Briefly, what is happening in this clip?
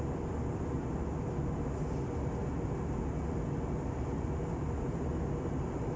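Steady drone of an airliner's cabin in flight: engine and airflow noise, strongest at the low end, with a faint steady hum running through it.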